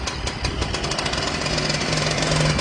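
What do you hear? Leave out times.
Komar 232 moped's small two-stroke engine running just after a cold start.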